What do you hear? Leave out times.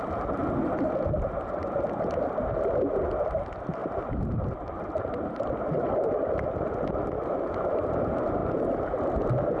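Muffled underwater noise picked up by a camera held below the surface: a steady rumble and gurgle of moving water, with faint scattered clicks.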